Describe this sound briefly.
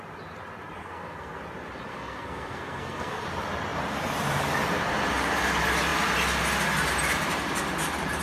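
A large road vehicle passing close by on the street.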